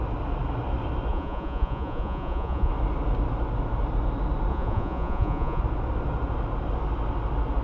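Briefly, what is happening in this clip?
Steady road and engine noise inside a moving car, mostly a low rumble.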